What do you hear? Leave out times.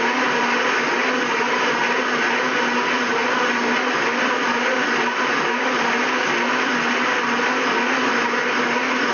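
Blendtec Total Blender's 3-horsepower direct-drive motor running its pre-programmed whole juice cycle, blending carrots and ice with water into juice.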